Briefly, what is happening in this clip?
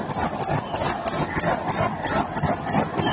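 Fingers rubbing and massaging oil-soaked hair and scalp.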